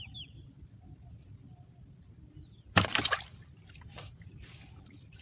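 A fishing net being handled by hand over the side of a wooden boat: mostly quiet, with one short sharp splash about two and a half seconds in, then a few softer splashes and drips.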